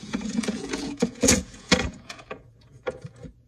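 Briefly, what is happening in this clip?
Handling noise on a phone: fingers rubbing and knocking against the phone close to its microphone as it is held and moved.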